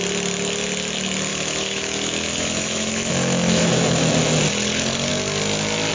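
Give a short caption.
Small, high-revving engine of a garden pulling tractor running under load as it hauls a weight-transfer sled. The pitch rises and falls several times.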